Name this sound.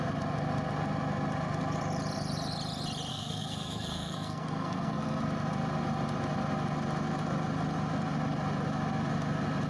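4x4 engine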